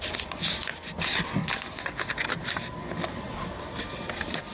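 Sheet of origami paper being folded and creased by hand: irregular rustling and crinkling with many small sharp crackles as the fold is pressed flat.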